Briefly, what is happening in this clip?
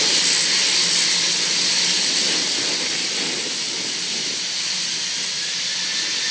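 Lockheed C-130H Hercules's four Allison T56 turboprop engines running at taxi power: a loud, steady hiss and whine.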